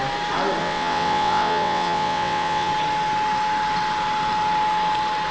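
Cordless stick vacuum cleaner running: a steady high motor whine over a rush of air.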